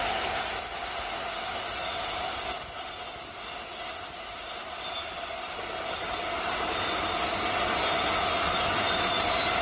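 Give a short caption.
A train running along the track, with steady high whining tones over the rumble of the wheels.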